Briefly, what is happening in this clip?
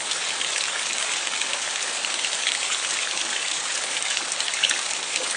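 Thunderstorm rain pouring steadily, with scattered sharper drop hits standing out from the hiss.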